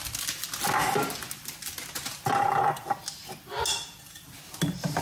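Kitchen handling sounds: two loud knocks, about a second in and again midway, each with a short metallic ring, then lighter clatter and rustling as packets of maize flour are handled beside a stainless steel pot.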